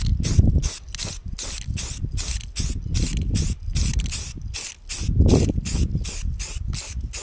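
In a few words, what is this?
spray can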